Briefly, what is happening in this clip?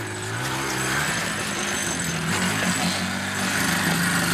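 A quad ATV's engine revving up and down over and over as it is ridden around, its pitch rising and falling with the throttle.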